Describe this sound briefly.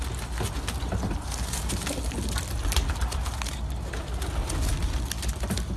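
Racing pigeons pecking seed from a wooden feeding trough: a scatter of quick, irregular clicks and taps over a low, steady background rumble.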